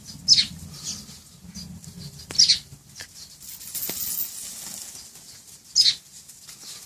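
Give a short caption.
Wild bird calling from the bamboo nearby.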